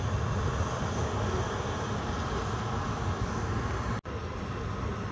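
Steady jet noise from the four engines of a Boeing 747-400 on final approach. The sound cuts out for an instant about three and a half seconds in.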